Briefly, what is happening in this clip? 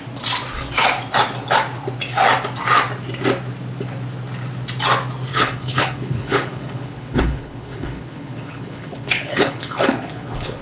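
Plastic spoon scraping and clicking against the inside of a cup while dessert is scooped out, spoonful after spoonful.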